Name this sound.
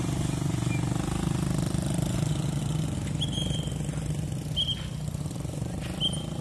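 motorcycle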